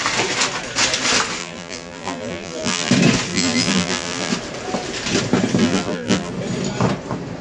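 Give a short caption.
Crinkling and rustling of a plastic parts bag and packing being handled, with a few sharp knocks.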